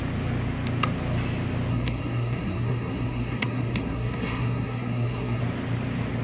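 Steady low machine hum, with a handful of light, sharp metallic clicks as snap-ring pliers and a pick work at a snap ring on a gearbox main shaft.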